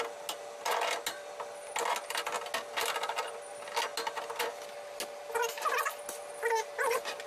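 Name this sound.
antenna tuner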